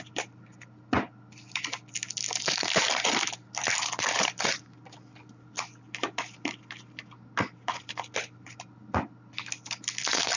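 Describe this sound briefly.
Hockey card packs being torn open.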